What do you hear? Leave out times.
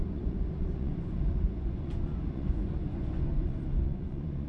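Cabin noise of a Boeing 737-500 taxiing: a steady rumble from its CFM56 engines and the airframe rolling on the ground, with a faint hum of steady tones.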